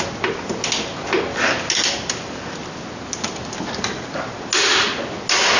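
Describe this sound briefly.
Hand socket ratchet clicking in short, irregular strokes and steel tools clinking while the brake caliper bracket bolts are run in and tightened.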